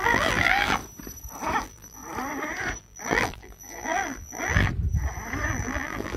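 Electric motor and gear drive of an Axial RC rock crawler whining in short stop-start bursts, its pitch rising and falling as it crawls over rocks.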